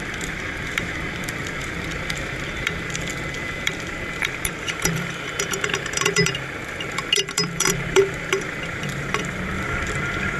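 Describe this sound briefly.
Underwater sound picked up through a GoPro's waterproof housing on a fishing line: a steady hiss.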